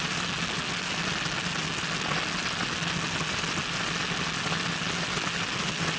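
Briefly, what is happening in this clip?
Cessna 172N's piston engine and propeller running steadily on final approach, heard through heavy airflow rush on a camera mounted outside under the fuselage.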